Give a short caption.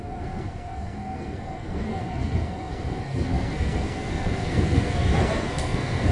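JR West 287-series electric limited express passing on an elevated track.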